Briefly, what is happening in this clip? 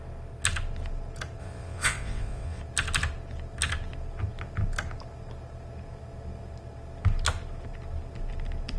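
Computer keyboard keys and mouse buttons clicking in irregular clusters.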